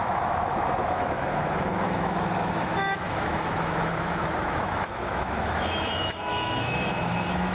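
Steady, loud road-traffic noise with a low engine drone underneath.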